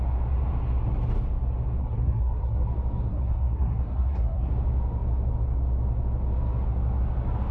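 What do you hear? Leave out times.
Scania N250UD double-decker bus cruising at steady speed, heard from inside the driver's cab: a steady low drone from its five-cylinder diesel, with tyre and road noise and a faint steady whine.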